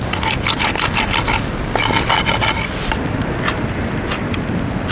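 Split firewood knocking and scraping against a thin stainless-steel fire pit as the logs are set in place. A quick run of clatters fills the first three seconds, followed by a few single clicks.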